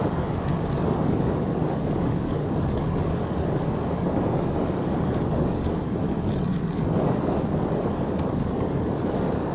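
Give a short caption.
Steady wind rushing over a Garmin VIRB action camera's microphone as a bike coasts downhill at about 23–25 mph.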